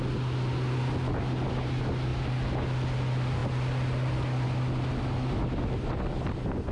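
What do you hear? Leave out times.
Boat engine running quietly with a steady low hum under wind and water noise.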